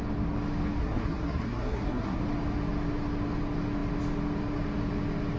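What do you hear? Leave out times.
Semi-truck driving: engine and road noise run steadily.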